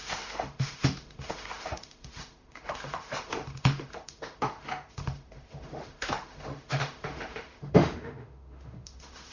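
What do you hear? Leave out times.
Hands opening a cardboard hobby box of trading cards and handling the wrapped card packs, with irregular crinkling of the wrappers and scattered taps as packs are set down on a glass counter.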